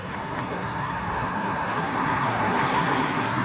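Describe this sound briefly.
Road traffic noise: a steady wash of vehicles passing on the street.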